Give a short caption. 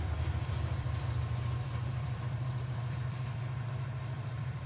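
Diesel train running, its deep engine rumble slowly fading as it draws away.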